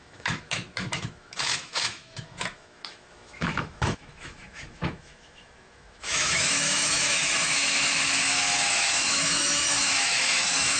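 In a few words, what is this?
impact driver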